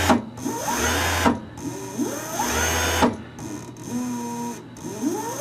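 Yuma 550 W (3/4 hp) AC servo sewing-machine motor running without load as its speed control is worked: it spins up with a rising whine and winds back down several times, with a low hum in between.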